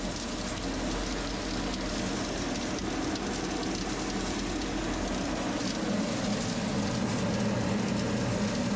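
Truck-mounted salt spreader running, its conveyor pushing rock salt out of the discharge chute so that it falls onto a salt pile, over the running truck engine. The noise is loud and steady throughout.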